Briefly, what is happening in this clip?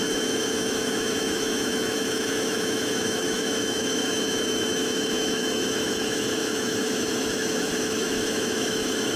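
NOVETE VT-DH003 cordless handheld vacuum cleaner running steadily: an even rush of air with a steady high motor whine on top, holding at one level throughout.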